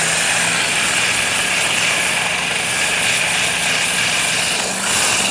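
Small electric motor of a rod-building lathe spinning a cork ring handle, with a sandpaper-wrapped sanding block held against the turning cork. A steady hum lies under a steady sanding hiss as coarse grit shapes the cork rings.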